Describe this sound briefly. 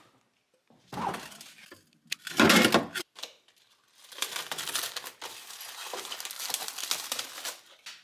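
Eggs being handled and moved from a cardboard egg flat into a styrofoam egg carton: irregular rustling, scraping and light knocks of shells against the cartons.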